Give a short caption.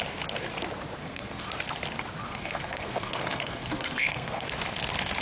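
Small waves lapping and slapping against a boat's hull.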